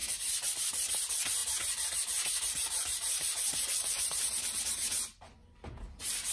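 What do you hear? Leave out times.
Sandpaper rubbed by hand along the willow blade of a cricket bat in fast back-and-forth strokes, a dense scraping hiss.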